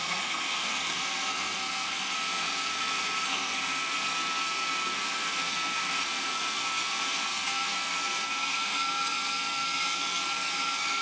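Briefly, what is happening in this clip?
Food processor motor running steadily with a high whine as it blitzes a dry filling of Manchego cheese and Serrano ham.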